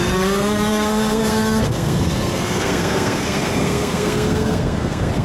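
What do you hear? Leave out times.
Rotax Max DD2 125 EVO two-stroke kart engine, heard onboard under racing load.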